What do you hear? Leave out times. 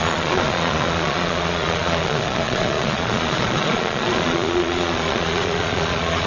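Scania DS9 9-litre six-cylinder turbo diesel, rear-mounted, running steadily under way, heard from inside the bus cabin with road noise. The engine note shifts in pitch a few times as the bus changes speed.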